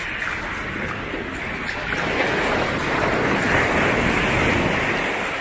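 Sea surf: a wave breaking and washing up the beach. It swells to its loudest a little past halfway, then eases off.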